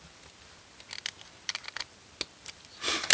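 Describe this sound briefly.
Mostly quiet.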